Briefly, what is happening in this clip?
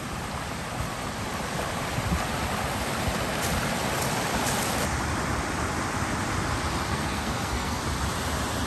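Rushing water from a small waterfall on a creek, a steady roar that grows slowly louder.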